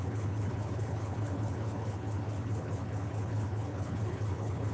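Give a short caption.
Boat engine running steadily at constant speed: a loud, unbroken low drone heard from aboard the boat.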